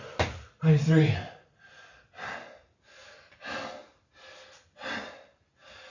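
Heavy, fast panting of a man out of breath partway through a set of Navy SEAL burpees, about three breaths every two seconds. A short knock about half a second in.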